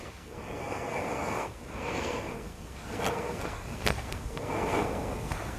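A woman breathing slowly and audibly through the nose while holding a yoga bridge pose: several quiet, drawn-out inhales and exhales. A couple of faint clicks come about three and four seconds in.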